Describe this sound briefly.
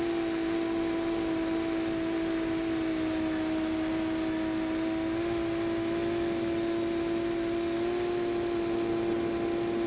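An FPV quadcopter's electric motors and propellers whining steadily, as picked up by the onboard GoPro, with air rushing over the camera.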